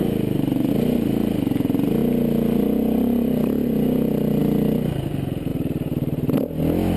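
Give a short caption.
Dirt bike engine running under load on a rutted climb, its pitch rising and falling with the throttle.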